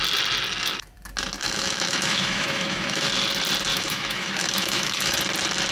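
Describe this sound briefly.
Small steel bearing balls pouring from a small tube and rolling into the grooved channels of a 3D-printed plastic track: a dense rattling and clicking.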